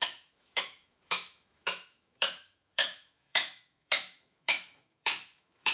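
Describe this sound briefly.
Hammer driving a steel drift pin into the timber shaft log.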